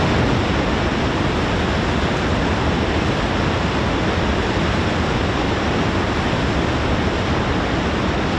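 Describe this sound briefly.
Steady rushing of fast, churning floodwater from the swollen Ebro river.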